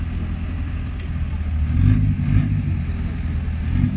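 Modified off-road 4x4's engine running under load on a steep climb, swelling with throttle about two seconds in and again near the end.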